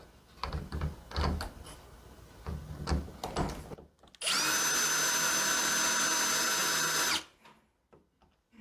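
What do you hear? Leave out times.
RIDGID cordless drill driving a doorknob's mounting bolts.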